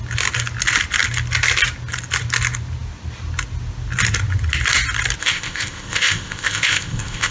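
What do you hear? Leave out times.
A plastic 3x3 speedcube being turned by hand.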